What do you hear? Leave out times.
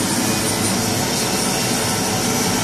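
Helicopter turbine engine and rotor running loud and steady, with a high whine throughout.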